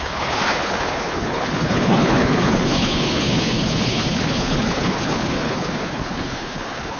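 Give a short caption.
Ocean surf washing onto a beach.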